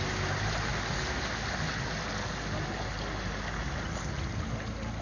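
Cars driving slowly through deep floodwater: a steady rushing splash of water churned by the tyres, with a low engine hum underneath.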